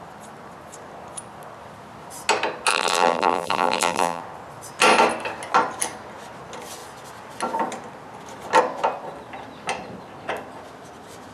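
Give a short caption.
Steel bolts and nuts being fitted by hand into a generator's tubular steel handle clamp: scattered metallic clinks, taps and rubbing.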